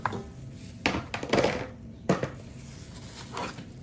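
Sliced raw potatoes tipped from a plastic wrapping into a large metal pan of cut vegetables: a series of soft knocks and short plastic rustles, several spaced about a second apart, the loudest knock at the very end.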